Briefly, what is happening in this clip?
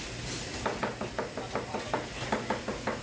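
Busy wok kitchen: metal ladles clanking and scraping against woks over a steady hiss and hum of burners and frying.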